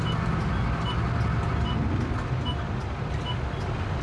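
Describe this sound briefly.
Coach horn sounding over the steady rumble of the engine and road inside the cab. There is one short toot early.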